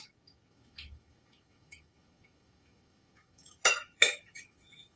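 Metal fork clinking against a ceramic dinner plate while picking up food: a few soft clicks, then two sharp clinks about half a second apart, about four seconds in.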